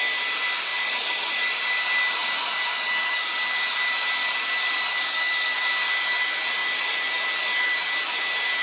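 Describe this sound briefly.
Hair dryer running steadily: a loud rush of air with a constant high whine from its motor.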